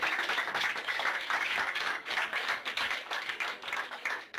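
A group of people applauding, many hands clapping at once in a dense, even patter.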